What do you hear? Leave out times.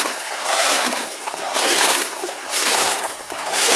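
Paddle strokes in shallow creek water.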